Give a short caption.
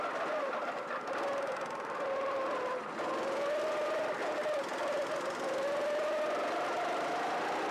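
Honda Pro-kart's four-stroke engine idling on the grid.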